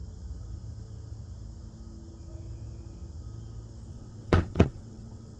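Steady insect chorus with a low rumble underneath. About four seconds in come two sharp clicks a quarter second apart, the loudest sound.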